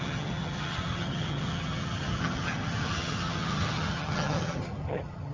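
Loaded freight boxcars rolling slowly over a road crossing: steady rail and wheel noise over a low drone, easing off about four and a half seconds in, then a brief sharp noise about five and a half seconds in.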